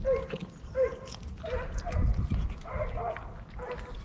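An animal's short, faint calls, one about every half second, some falling in pitch.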